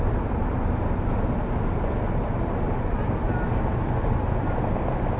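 Steady outdoor background rumble, most of it low-pitched and even in loudness, like distant street traffic, with no single clear source.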